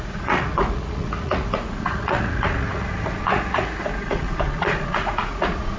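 Plastic rice paddle tapping and scraping against a plastic sushi mould while cooked glutinous rice is scooped and packed into it: a scatter of light, irregular clicks and taps over a faint low hum.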